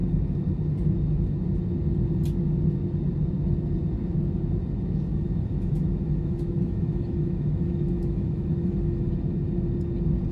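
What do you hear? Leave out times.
Steady low drone of an airliner's jet engines at taxi idle, heard inside the cabin, with a constant hum note and a few faint ticks.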